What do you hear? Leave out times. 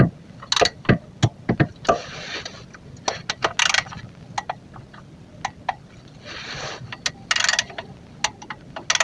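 Click-type torque wrench working round the transmission oil pan bolts: irregular sharp metallic clicks and short runs of rapid ratchet ticking. Each 'click' marks a bolt reaching the set torque of 11 N·m.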